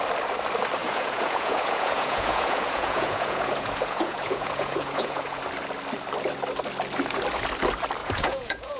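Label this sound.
water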